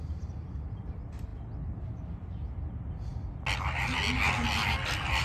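A large flock of greater flamingos calling, many honking voices overlapping into a dense chatter that becomes suddenly much louder about three and a half seconds in, over a steady low rumble of wind on the microphone.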